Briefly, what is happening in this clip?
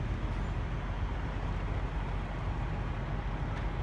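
Steady low rumble of a semi truck's diesel engine with road noise, unbroken throughout.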